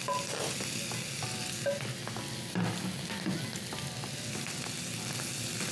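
Fried rice sizzling in a metal frying pan as crab curry is scraped in and stirred with a wooden spoon, with small clicks and scrapes of the spoon against the pans. One louder knock comes about two and a half seconds in.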